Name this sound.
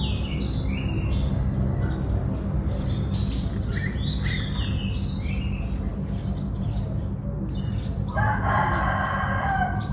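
rooster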